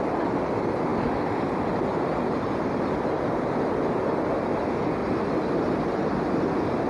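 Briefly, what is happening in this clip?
Shallow rocky stream rushing over boulders and small cascades: a steady, unbroken rush of water.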